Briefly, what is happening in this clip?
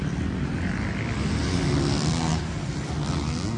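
A row of vintage two-stroke motocross bikes running together at the starting line, with the engines being revved up and down in a ragged chorus.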